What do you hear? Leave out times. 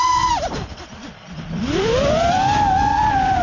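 Brushless motors and propellers of an FPV freestyle quadcopter whining, heard from the GoPro on the quad, their pitch following the throttle.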